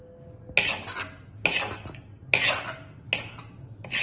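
Steel ladle scraping and clinking against a kadai, five strokes about a second apart, as the last of the mashed greens is scraped out of the pan.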